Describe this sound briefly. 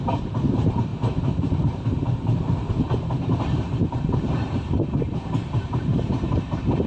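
Express passenger train running at speed, heard from an open coach doorway: a steady rumble with a constant fast rattle of wheels over the track.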